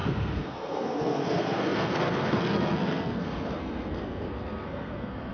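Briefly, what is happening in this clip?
A fighter jet flying past.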